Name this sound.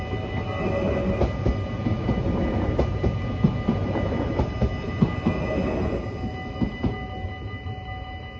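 railroad crossing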